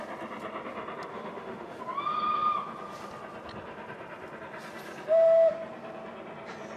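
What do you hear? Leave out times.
Steam locomotive whistles.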